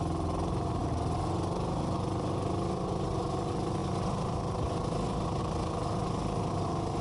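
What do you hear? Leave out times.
The twin engines of a small outrigger boat running steadily at speed, with water rushing past the hull.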